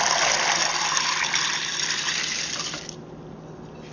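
Dried northern beans poured from a bowl into a slow cooker full of water and chicken stock: a steady rushing splash that stops suddenly about three seconds in.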